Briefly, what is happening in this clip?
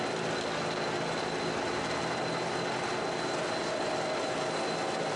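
Powermatic 11-inch by 30-inch engine lathe with a 1.5 hp motor running: a steady machine hum and whir from the motor and headstock.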